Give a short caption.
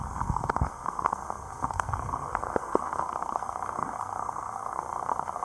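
Water sloshing and bubbling around a camera held half-submerged at the surface.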